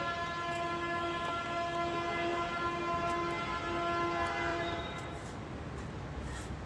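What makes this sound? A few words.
horn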